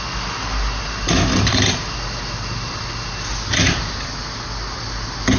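Pieces of hard dried stockfish knocking against a plate as a hand moves them: a short cluster of clacks about a second in, a single knock about three and a half seconds in, and another near the end.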